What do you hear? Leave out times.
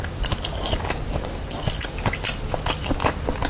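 Eating sounds: chewing and crunching mouthfuls of crispy smashed fried chicken (ayam geprek) with rice, eaten by hand, as a dense run of small crackles and wet mouth clicks over a low steady hum.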